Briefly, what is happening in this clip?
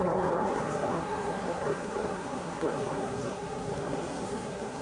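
Thunder rumbling over steady rain.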